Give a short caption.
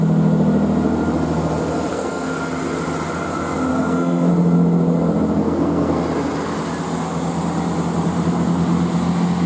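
GWR Class 165 Networker Turbo diesel multiple unit departing under power.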